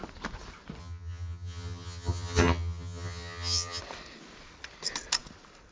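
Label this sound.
motorcycle engine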